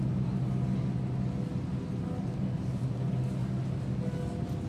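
Steady low machine drone with an even hiss above it, unbroken throughout.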